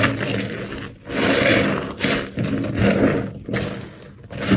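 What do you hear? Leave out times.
Hands squeezing and kneading soaked, mushy bar soap thick with lather: irregular wet squelching of foam and soft soap, coming in pulses.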